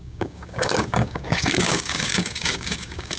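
Hands handling and turning over a cardboard trading-card box: irregular rustling and scraping with a few sharper knocks against the table.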